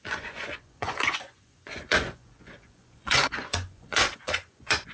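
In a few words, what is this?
plastic packaging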